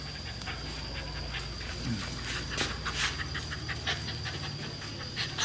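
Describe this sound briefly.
Sick German Shepherd puppy panting, with dry crackles and rustles from the sugarcane stalks around it as it moves and mouths them.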